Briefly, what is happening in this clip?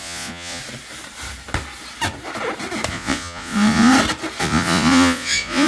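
A large latex balloon being hugged and squeezed: rubber rubbing and squeaking against skin and sleeves, with scattered sharp taps and scratches from long stiletto nails on the latex.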